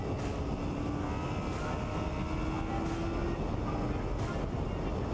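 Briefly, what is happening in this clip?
Sport motorcycle ridden at speed, heard from on board.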